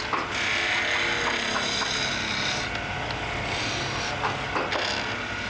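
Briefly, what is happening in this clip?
Hand turning tools cutting a spinning oak spindle on a lathe.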